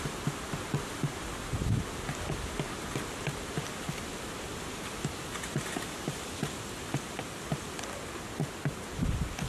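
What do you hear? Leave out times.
Quail pecking at grain on a board: sharp, irregular taps throughout.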